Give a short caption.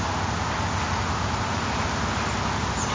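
Outdoor ambience of small birds giving many short, thin, high-pitched chirps scattered throughout, over a steady low rumble of wind.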